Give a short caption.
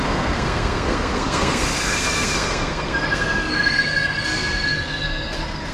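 R62A subway train pulling into an underground station, its wheels and running gear rumbling loudly, with a whine that falls in pitch as it slows.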